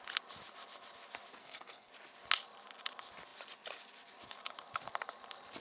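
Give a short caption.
Pieces of cut glass mosaic tile being handled and set down on a backer board.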